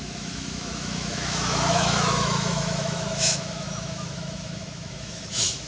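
A motor vehicle passing on a road, rising to its loudest about two seconds in and then fading. Two short high sounds come later.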